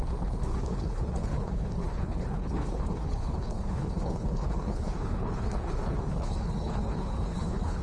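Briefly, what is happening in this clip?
Wind rushing over the microphone of a cyclist descending fast on a road bike, a loud, steady deep rush.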